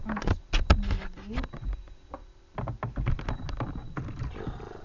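Handling noise from a camera being picked up and carried against clothing: a run of irregular knocks, bumps and rustles right on the microphone.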